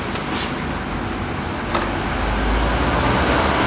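Canon imagePROGRAF iPF771 large-format printer powering up: a steady low mechanical hum that grows louder about halfway through, with a single click near two seconds in.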